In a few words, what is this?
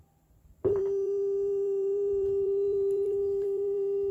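stereo receiver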